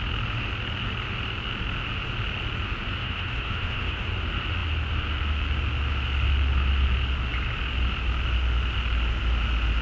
The Bamboo Curtain Studio, New Taipei City, Taiwan - Frog chirping
Frog chirping, Traffic Sound
Binaural recordings
Sony PCM D50 + Soundman OKM II